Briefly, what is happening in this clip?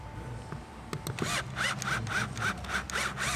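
Handling clicks.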